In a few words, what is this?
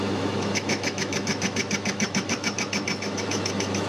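metal lathe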